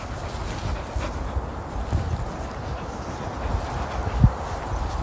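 Dogs moving about close by on grass, with no clear barking, and a few short low thumps, one near the start, one a little before the middle and one near the end.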